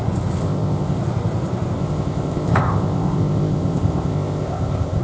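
Street traffic at a city intersection: car engines running with a steady low rumble. A single sharp click about halfway through.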